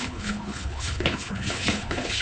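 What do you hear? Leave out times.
Spoon stirring a spice paste in a plastic bowl, scraping and rubbing with irregular small knocks against the bowl.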